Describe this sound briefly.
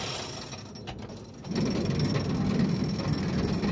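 Bobsled roller coaster car climbing its chain lift hill: steady mechanical clatter of the lift chain and anti-rollback ratchet.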